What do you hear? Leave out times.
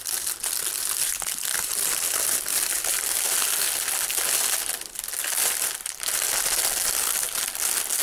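Clear plastic bags of diamond painting drills being handled and crumpled.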